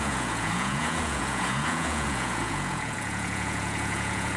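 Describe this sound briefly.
Kubota BX23 subcompact tractor's three-cylinder diesel engine running as the tractor drives.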